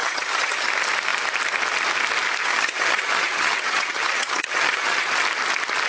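A crowd of spectators applauding: steady clapping from many hands at once.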